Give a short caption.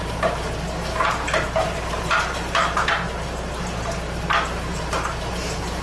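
Paper and gift wrap rustling and crinkling in short, irregular bursts as presents are handled, over a steady low hum.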